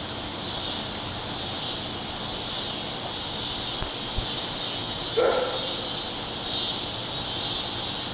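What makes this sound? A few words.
cicadas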